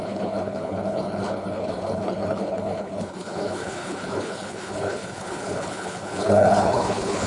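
Vintage 1986 Hotpoint 9530 washing machine's drum motor running steadily, then speeding up with a rising whine near the end as the drum goes into its slow intermediate spin between rinses.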